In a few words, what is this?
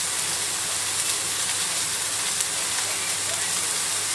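frying food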